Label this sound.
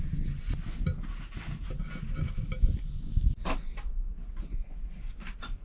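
pots and utensils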